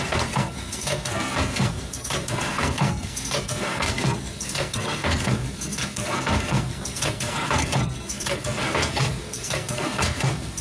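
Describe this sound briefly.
Combimat CM-L4S four-head linear weigher and its bagging machine running, dosing sand into 10 g packs at 48 a minute.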